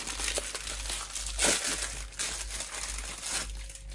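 Thin clear plastic wrapping crinkling and crackling as a small silicone mold is unwrapped by hand, with a louder crackle about halfway through. The crinkling dies away shortly before the end.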